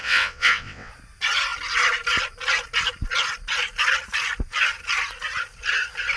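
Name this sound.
hand milking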